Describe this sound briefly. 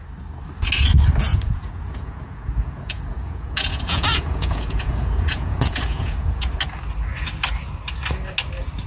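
Hands handling a coiled antenna cable and its connector: scattered small clicks, rustles and taps.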